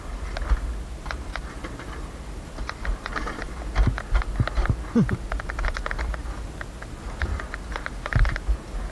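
Alpine coaster sled rolling slowly on its steel track, with scattered, uneven clicks and knocks from the wheels and frame over a low rumble, and one brief squeak about five seconds in.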